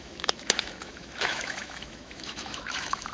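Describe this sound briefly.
Shallow muddy water sloshing and trickling as a person wades and gropes in it with bare hands, lifting a crab out with water dripping off it. Scattered sharp splashes stand out.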